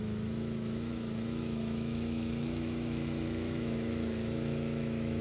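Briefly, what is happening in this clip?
Tractor engine running hard under full load as it pulls a weight sled.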